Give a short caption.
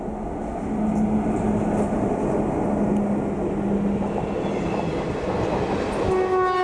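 Indian Railways WAP-class electric locomotive passing with its train, its rumble building as it nears.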